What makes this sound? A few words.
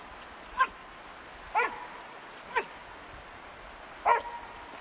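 dog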